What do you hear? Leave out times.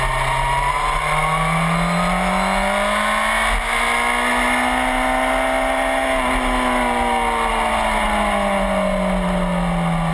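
Suzuki GSX-R1000 sportbike's inline-four engine heard onboard at track speed, under a steady rush of wind noise.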